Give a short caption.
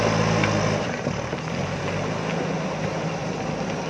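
JCB 3DX backhoe loader's diesel engine revving up and dropping back again and again as the front loader scoops gravel and lifts its bucket.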